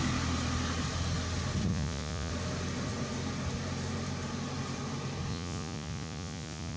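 An engine running steadily: a low hum under a broad rushing noise, slowly getting quieter.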